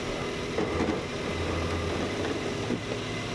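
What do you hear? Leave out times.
A steady mechanical hum from a running motor, with a few light knocks and clicks as the plastic front bumper is pushed into place.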